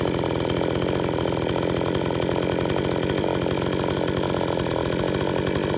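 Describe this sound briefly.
Brand-new Perla Barb 62cc two-stroke chainsaw running steadily at idle on its first ever fuel, the engine note unchanging.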